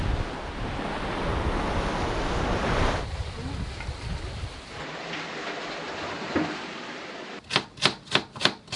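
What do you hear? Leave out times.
Sea water rushing and splashing along the hull of the Exploration 52 sailing yacht under sail, with wind buffeting the microphone in gusts.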